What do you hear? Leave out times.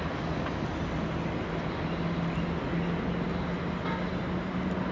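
Jet airliner engines during takeoff climb-out: a steady jet noise with a constant tone.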